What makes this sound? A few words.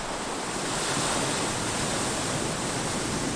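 ocean waves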